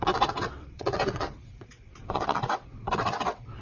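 A metal coin scratching the coating off a scratch-off lottery ticket, in a series of short strokes with brief pauses between them.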